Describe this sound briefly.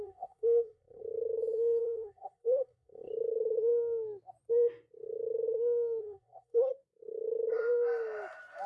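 Ringneck dove of the 'puter pelung' variety cooing continuously.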